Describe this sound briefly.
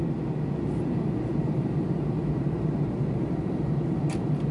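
Steady cabin noise of an airliner in cruise, heard at a window seat over the wing: an even rushing drone over a low, constant hum.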